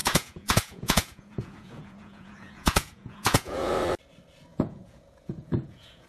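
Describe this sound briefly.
Pneumatic nail gun firing into pine.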